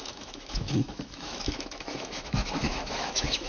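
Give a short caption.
Cardboard box and packaging rustling and scraping as a boxed loudspeaker is worked out of its carton by hand, with a few dull knocks and bumps against the box.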